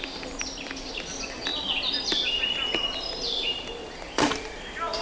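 A single sharp crack about four seconds in: a spring-powered bolt-action airsoft sniper rifle (an upgraded L96/T96 type, about 460 fps) firing a shot. Birds chirp throughout in the background.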